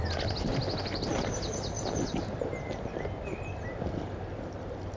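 Songbirds singing by a river: a fast trill of high, evenly repeated notes in the first two seconds, then scattered chirps, over the steady rush of the flowing river. A few footsteps and brushing through dry vegetation sound near the start.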